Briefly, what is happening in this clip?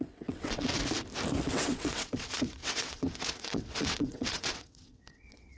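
A man breathing hard and fast, out of breath, in rapid rough gasps.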